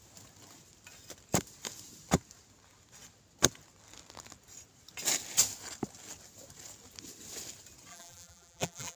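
Metal digging blade chopping and scraping into soil around yam roots: irregular sharp knocks and clicks, with soil crumbling and rustling between them.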